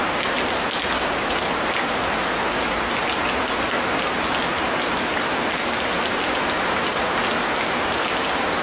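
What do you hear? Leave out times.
Steady rain.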